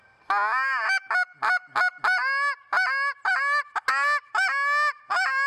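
Short-reed Canada goose call blown by mouth: one longer honk, then a quick run of clucks and a string of honks, two to three a second, each note breaking sharply up in pitch.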